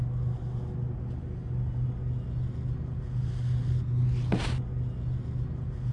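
Steady low outdoor rumble on an action camera's microphone, with one sharp knock about four and a half seconds in.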